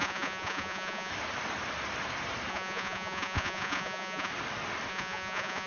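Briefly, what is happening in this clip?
Flash-flood water rushing down a street, a loud steady churning rush.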